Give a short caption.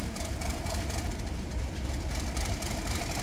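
Class 37 diesel locomotives' English Electric V12 engines running with a steady deep rumble.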